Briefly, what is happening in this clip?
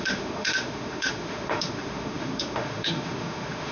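Metal spoon clinking and tapping against a glass salsa jar and a plate as chunky salsa is spooned out, a series of sharp separate clinks.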